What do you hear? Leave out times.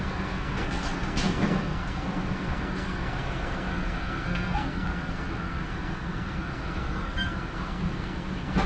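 JR 311 series electric train (motor car KuMoHa 311-2) running at speed, heard from inside: a steady rumble of wheels and running gear with faint whining tones.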